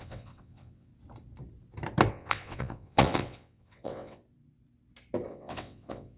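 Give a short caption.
Hard plastic pieces of a Frozen 2 Ultimate Arendelle Castle playset being handled and snapped into place: a dozen or so irregular knocks and clicks.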